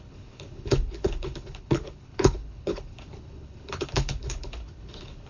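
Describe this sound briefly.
3D jigsaw puzzle pieces clicking and tapping as they are picked up, shuffled and pressed into place on a table, in irregular clusters of sharp clicks with a few soft thumps.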